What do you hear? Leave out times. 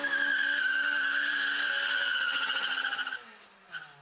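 Honda Integra Type R's four-cylinder VTEC engine held at high revs during a burnout.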